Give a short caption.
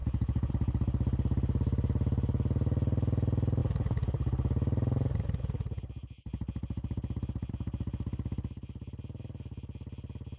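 Motorcycle engine with an even thumping idle that picks up into a louder, faster run, its pitch rising as the bike accelerates away.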